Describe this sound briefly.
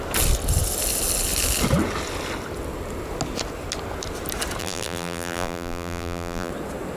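Cast with a spinning rod.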